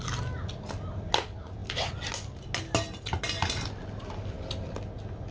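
A glass jar clinking and knocking against a serving plate as sauce-coated crayfish tails are shaken out of it: a quick run of sharp clatters over the first four seconds, then only a few faint ticks.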